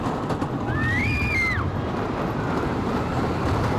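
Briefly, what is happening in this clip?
Joris en de Draak wooden roller coaster train running at speed over its wooden track, heard from the front seat: a loud, continuous rumble and clatter.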